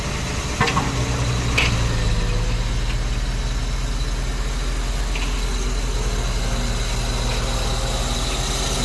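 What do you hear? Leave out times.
CASE tandem drum roller's diesel engine running steadily as the roller compacts soil.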